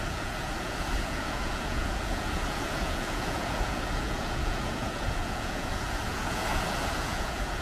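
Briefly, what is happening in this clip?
Baltic Sea surf washing steadily onto the beach, with wind rumbling on the microphone.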